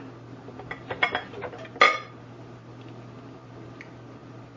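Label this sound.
kitchen utensils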